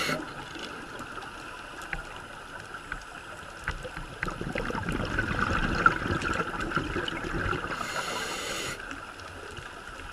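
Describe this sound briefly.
Scuba diver breathing through a regulator underwater.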